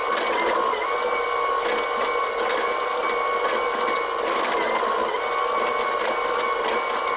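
Hydraulic excavator heard from inside its cab, running with a steady whine while the bucket spreads and levels loose soil, with irregular knocks and clunks from the bucket and its linkage about once a second. The sound cuts off abruptly near the end.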